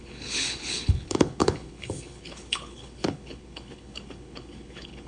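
A person chewing a mouthful of rice wrapped in roasted seaweed (gim) close to the microphone, with soft crunching and small clicks, and a few sharper knocks about one and a half seconds in and again past three seconds.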